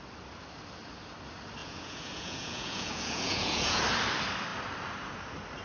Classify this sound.
Sound effects > Vehicles